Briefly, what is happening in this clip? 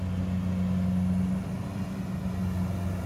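An engine running steadily.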